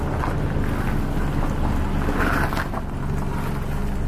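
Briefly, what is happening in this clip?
An engine running steadily, a low hum throughout.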